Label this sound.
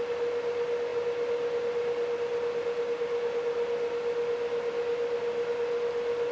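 hum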